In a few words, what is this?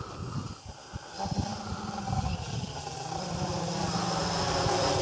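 quadcopter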